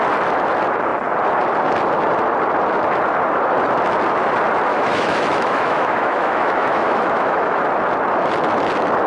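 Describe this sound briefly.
Steady rushing noise of airflow and the motor and propeller, picked up by a camera riding on a radio-controlled model aircraft in flight.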